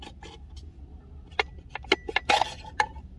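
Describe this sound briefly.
Clicks, knocks and scrapes of wood and metal as a manual coffee grinder with a wooden box and copper hopper is handled and its small drawer slid.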